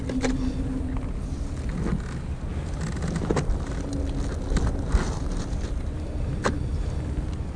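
Low rumble of wind on the microphone, with a faint steady hum underneath. A few sharp clicks and some rustling come through as hands dig in a bait bucket holding a plastic bag and crabs.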